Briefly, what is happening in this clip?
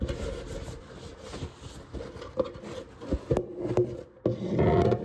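White plastic cat drinking-fountain bowl being handled and wiped: irregular rubbing, knocks and clatter of plastic on the wooden floor.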